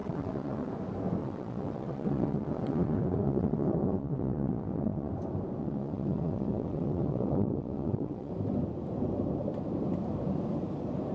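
Long rolling thunder, a deep continuous rumble that swells about one and a half to three and a half seconds in and keeps going without a break.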